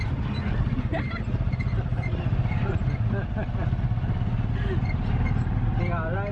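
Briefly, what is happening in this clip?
Motorcycle engine of a tricycle (motorcycle with passenger sidecar) running steadily under way, heard from inside the sidecar. Voices come and go over it.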